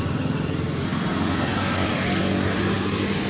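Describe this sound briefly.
A motor engine running, with indistinct voices in the background.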